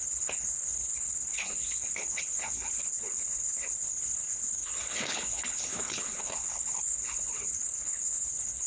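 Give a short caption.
Steady high-pitched insect drone.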